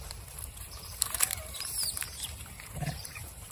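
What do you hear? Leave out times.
A troop of rhesus macaques feeding, with a few short rising-and-falling calls and scattered clicks and rustles over a low steady rumble.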